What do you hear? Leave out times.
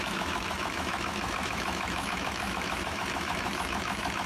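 2007 MBO T800 buckle folding machine running with sheets feeding through its fold plates: a loud, steady mechanical clatter with a fast, even rattle.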